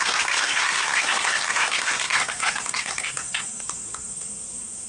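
Golf gallery applauding a player's introduction on the tee. The crowd's clapping thins to a few scattered claps and dies out about four seconds in.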